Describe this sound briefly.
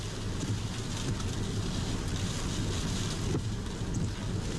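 Hurricane rain pouring down in strong winds, a loud steady rush with a deep rumble underneath.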